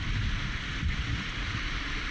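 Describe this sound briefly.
River whitewater rushing and splashing around a kayak running rapids, with heavy low buffeting on the microphone.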